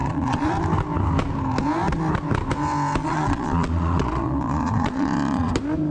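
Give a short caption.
A car engine revved over and over.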